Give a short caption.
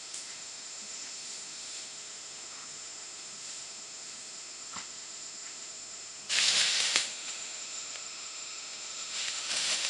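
Forest ambience: a steady high insect drone.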